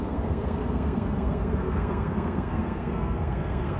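Steady rumbling noise of a jet airliner flying low on approach to land, with no distinct events.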